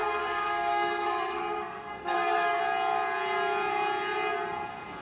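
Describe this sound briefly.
Warning horn of an overhead gantry crane sounding two long steady blasts with a short break between them.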